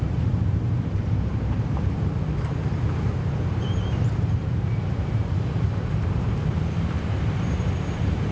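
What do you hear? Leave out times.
Steady low rumble of running vehicle engines at the roadside, with no distinct events.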